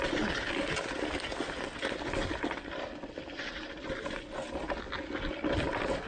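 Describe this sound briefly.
Canyon Spectral:ON e-mountain bike's tyres rolling over a trail of dry fallen leaves: a continuous crackling rustle full of small clicks, with knocks and rattles from the bike over bumps and a faint steady hum underneath.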